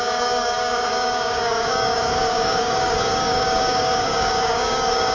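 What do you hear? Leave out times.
Hexacopter's six electric motors and propellers whining steadily in flight, heard from on board, with wind noise underneath.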